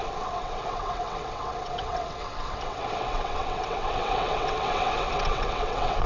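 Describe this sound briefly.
Motorcycle engine running steadily at riding speed, heard from the rider's seat, with wind buffeting the camera microphone.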